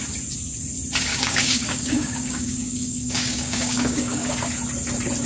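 Water splashing and spattering on a wet concrete floor around a bathed dog's wire cage, with a faint steady low hum underneath.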